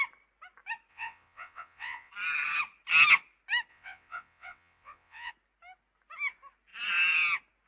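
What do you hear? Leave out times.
Chimpanzee calling.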